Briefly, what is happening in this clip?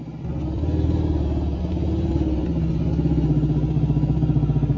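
Motorcycle engine running and revving while riding through a rocky stream, its pitch rising and falling.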